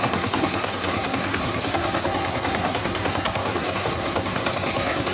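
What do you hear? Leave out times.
Single-cylinder Changchai diesel engine of a two-wheel power tiller running steadily under load as it pulls a potato harvester through the soil, with metallic clatter from the digger's chain conveyor.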